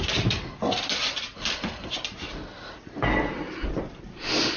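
A pit bull moving about and mouthing a toy: scattered clicks and knocks of claws and toy on a wooden floor and dog bed, a dull thud about three seconds in, and a short breathy huff from the dog near the end.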